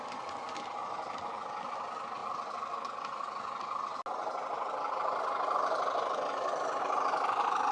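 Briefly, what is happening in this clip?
Class 20 diesel engine sound from an ESU hifi sound decoder, played through the small speaker of a Bachmann model locomotive. The engine note grows steadily louder as the model runs toward the camera.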